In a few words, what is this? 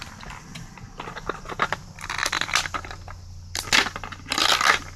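plastic bag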